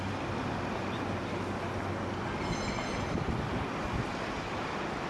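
R142 subway train approaching on open track: a steady rumble of wheels on rail. A brief high squeal comes about two and a half seconds in, and a short pitched tone sounds near the end.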